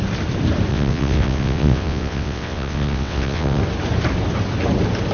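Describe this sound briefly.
Heavy rain falling steadily under continuous rolling thunder, a deep rumble that never stops.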